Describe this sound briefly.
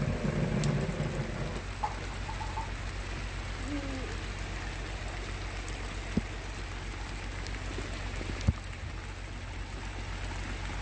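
Heavy tropical rain falling steadily on garden plants and wet ground, a dense even hiss.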